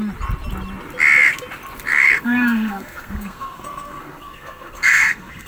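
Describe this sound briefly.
Crows cawing.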